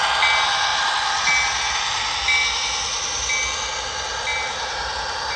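N scale model freight train running past on the layout track: a steady whir and rattle of the small motor and wheels that slowly fades. A short high beep repeats about once a second throughout.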